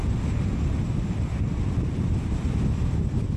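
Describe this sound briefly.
Wind and road noise from a car driving on a highway: a steady, loud low rumble with wind buffeting the microphone.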